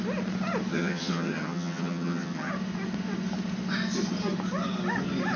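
Newborn puppies squeaking and whimpering in many short, high cries that rise and fall, over a steady low hum.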